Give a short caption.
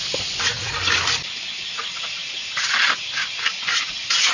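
A steady high hiss of outdoor ambience.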